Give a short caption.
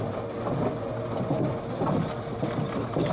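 Chiltern Railways Class 165 diesel multiple unit standing with its engines idling: a steady hum with irregular short knocks.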